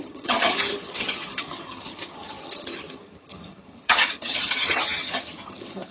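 Chopped cabbage being scooped by hand out of a steel bowl and dropped into another metal bowl: bursts of crisp leaf rustling and light clatter against the metal, with quieter gaps between.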